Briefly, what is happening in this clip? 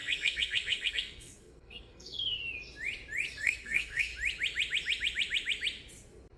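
Northern cardinal singing.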